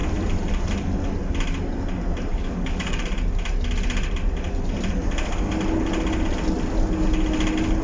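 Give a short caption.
Optare Solo bus on the move, heard from inside the saloon.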